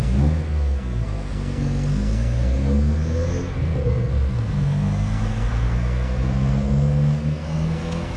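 Car engines passing close by in street traffic, their pitch rising and falling as they accelerate and change speed.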